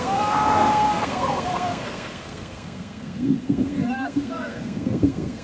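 Shorebreak waves crashing and washing up the sand, with a long held whoop of excitement about half a second in and a few short whoops around three and a half seconds in.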